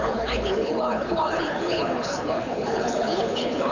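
A woman speaking, with the chatter of other people's voices around her.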